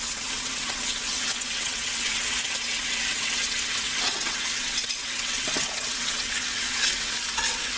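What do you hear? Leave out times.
Raw bacon strips frying in an enameled cast-iron skillet: a steady sizzling hiss with faint pops as more strips are laid into the hot fat. A faint steady hum runs underneath.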